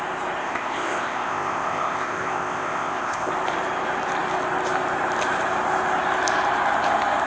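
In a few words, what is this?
truck engine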